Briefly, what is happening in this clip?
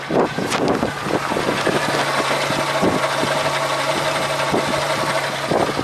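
Small petrol engine of a DFSK mini truck idling with a steady hum.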